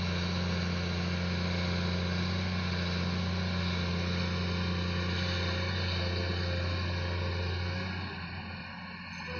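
Komatsu PC210 hydraulic excavator's diesel engine running steadily under load as it digs and lifts a full bucket of soil, a low even drone that turns quieter about seven and a half seconds in.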